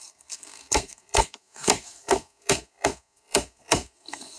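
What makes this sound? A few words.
knife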